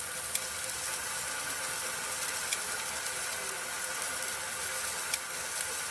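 Rice cake extruding machine running steadily on its motor, with a few light ticks.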